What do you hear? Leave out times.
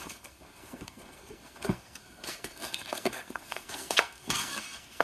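Corrugated cardboard of a laptop shipping box being handled: the inner insert and flaps scraping, rubbing and knocking together in irregular bursts, with a few sharper knocks.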